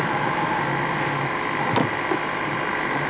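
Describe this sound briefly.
Steady hiss and hum of an old VHS recording.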